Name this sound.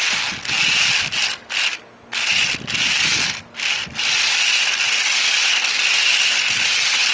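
RC car motor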